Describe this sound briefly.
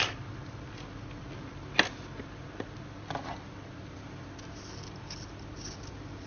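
Small scissors snipping at the thread and line of a handmade multi-hook fishing rig.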